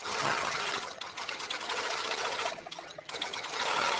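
Tony H 315 off-arm zig-zag walking-foot sewing machine with top and bottom feed, driven by an Efka DC motor, stitching at speed in two runs with a brief slowdown a little under three seconds in.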